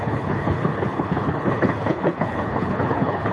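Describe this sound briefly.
Indian Railways passenger train running, heard from an open coach door: a steady rumble and clatter of wheels on the rails, with a faint steady high tone running through it.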